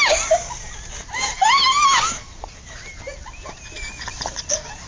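A person's high-pitched screams: one loud scream right at the start and a second about two seconds in, each rising and falling in pitch, followed by quieter sounds.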